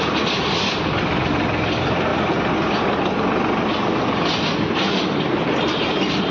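Farm tractor's diesel engine running steadily under way, heard close from the driver's seat, with a constant rattling clatter from the machine.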